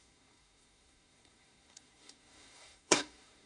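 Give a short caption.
Small metallic clicks and clinks from a screwdriver and screws while the dashpot screws of an SU carburettor are taken out.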